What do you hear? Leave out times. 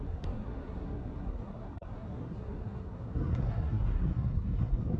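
City street ambience: a steady hum of traffic and the city.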